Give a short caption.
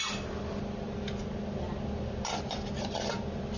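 Metal kitchenware clattering and clinking against stainless steel.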